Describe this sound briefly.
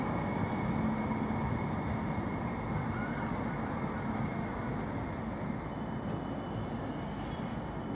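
A CAF Urbos 3 light-rail tram running away along street track, its rolling and running noise fading gradually, with a steady high whine.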